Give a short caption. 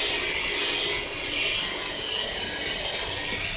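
Handheld electric rotary polisher running with a steady whine as its pad buffs a car's painted door panel.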